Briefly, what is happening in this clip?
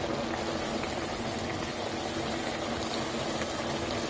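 Thick curry simmering in a wok, bubbling steadily.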